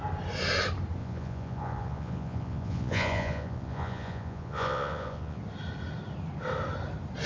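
A man's heavy, straining breaths and gasps, about six in all, a second or two apart, the last one the loudest. The effort is from bending two nails taped together by hand.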